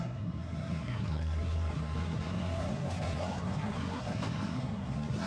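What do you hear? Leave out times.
Engines of a pack of demolition derby cars running loudly together, a steady low rumble with revs that repeatedly rise and fall as the cars drive and push against each other.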